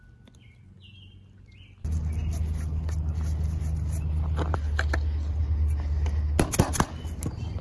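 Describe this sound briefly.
Hammer strikes on a shovel's riveted steel socket resting on an anvil, peening the rivet that holds the wooden handle.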